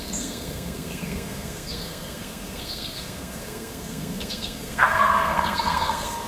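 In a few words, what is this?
turkey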